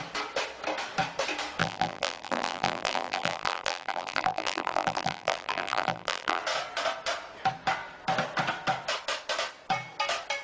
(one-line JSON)
{"title": "Beachfront, Durban, Drumming Street Busker", "date": "2009-01-15 11:49:00", "description": "Drumming on assorted improvised household objects on the street.", "latitude": "-29.85", "longitude": "31.04", "altitude": "12", "timezone": "Africa/Johannesburg"}